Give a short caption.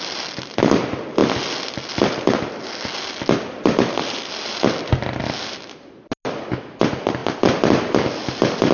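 Fireworks going off in a dense, irregular run of bangs and pops with crackle.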